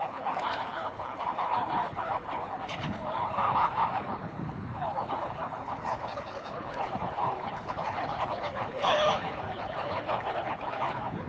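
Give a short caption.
A flock of greylag geese honking and cackling without a break, many calls overlapping.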